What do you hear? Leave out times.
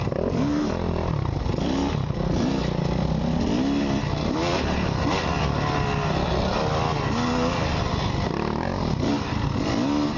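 Yamaha YZ250 two-stroke dirt bike engine under hard riding, its pitch rising and falling over and over as the throttle is worked on and off.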